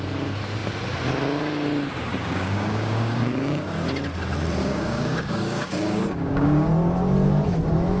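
Subaru rally car's turbocharged flat-four revving up and down as it is driven hard on studded tyres over ice, with a hiss of tyres and ice spray. About two-thirds of the way in the hiss stops suddenly and a steadier engine drone remains.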